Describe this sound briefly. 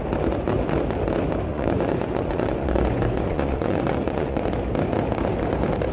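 Aerial fireworks display going off: a loud, continuous barrage of rapid bangs, pops and crackling bursts overlapping one another.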